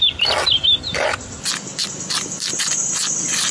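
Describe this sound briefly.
Large truck engine running, its pitch rising as it revs, cutting off abruptly.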